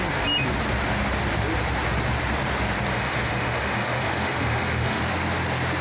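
Steady rushing of water from a waterfall and its stream, an even noise without pauses.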